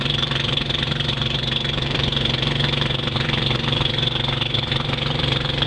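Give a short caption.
Long-tail boat's engine running steadily under way at a constant pitch.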